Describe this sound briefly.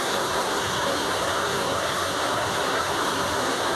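Heavy rain falling steadily, an even, unbroken hiss of the downpour.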